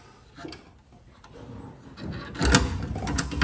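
License plate being fitted back onto its removable holder bracket: a single click at first, then a quick cluster of sharp clicks and knocks about two and a half seconds in, as the plate seats.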